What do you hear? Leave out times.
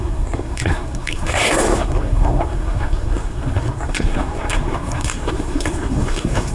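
Close-miked mukbang eating sounds: chewing and biting of egg curry and rice eaten by hand, a steady run of small wet mouth clicks.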